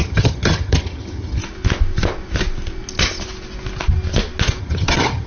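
Tarot cards being shuffled by hand: an irregular run of soft clicks and slaps of cards against each other.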